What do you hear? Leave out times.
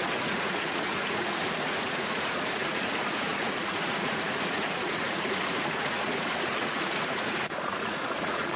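Steady rushing of a flowing stream, with no let-up.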